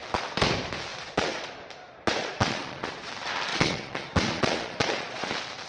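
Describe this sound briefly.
Fireworks bursting overhead.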